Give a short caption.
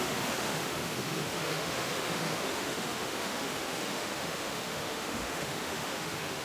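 Fast-flowing rocky stream rushing, a steady even hiss of water that fades a little as it goes on.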